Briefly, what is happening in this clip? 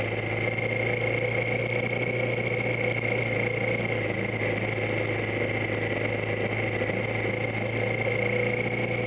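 Motorcycle engine running steadily as the bike rides a dirt forest track.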